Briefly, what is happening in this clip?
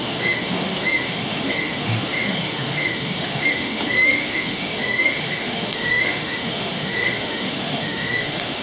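Tropical forest ambience: a steady, high-pitched insect drone made of several held tones.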